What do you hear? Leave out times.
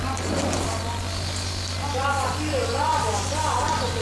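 Open-air football match sound: faint, distant voices of players calling out on the pitch, over a steady low hum.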